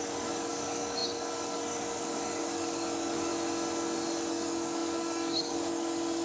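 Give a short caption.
Castaly PRO 510 CNC router running.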